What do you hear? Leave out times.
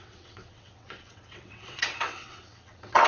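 Wooden clunks and scrapes from the tilting table of a small homemade MDF disc sander as it is adjusted.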